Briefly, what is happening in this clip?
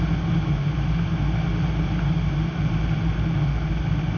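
Piper PA-25-235 Pawnee's Lycoming O-540 six-cylinder engine and propeller running steadily in flight, a constant unchanging drone heard from inside the cockpit.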